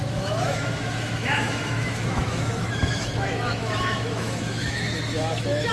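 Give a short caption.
Power wheelchair tyres squeaking on a hardwood gym floor during play: short, high gliding squeals come again and again over a steady low hum.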